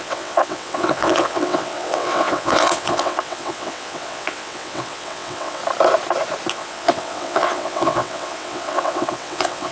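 Copper pipe turning in a lathe while it is ground. The contact gives a faint, uneven scraping with irregular ticks and clicks, the loudest cluster about three seconds in, over a faint tone that comes and goes.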